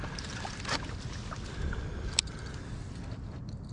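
Steady low rumble of wind and water on the microphone of a fishing kayak, with two sharp clicks about one and nearly two and a half seconds in, while the topwater lure is reeled back to the rod tip.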